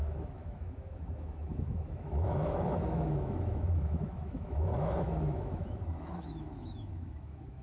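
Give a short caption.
GMC Yukon Denali engine revved through a custom performance exhaust with dual-tip outlets, about five short revs that rise and fall back to idle between them.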